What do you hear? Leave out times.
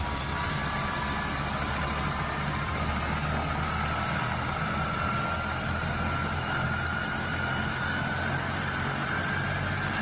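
Turbine helicopter running on the ground, a loud steady engine and rotor noise.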